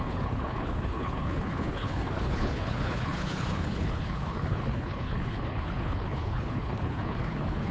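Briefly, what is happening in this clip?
Steady road traffic noise.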